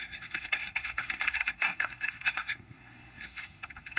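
A bong bowl being worked over the centre pin of a Debowler ash-catcher to clear it out: a quick run of small clicks and scrapes, with one sharp click a little under two seconds in. Fainter scraping follows, then a last click near the end.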